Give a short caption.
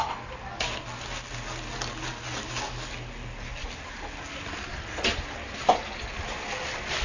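Scattered light clicks and knocks over a low background hiss.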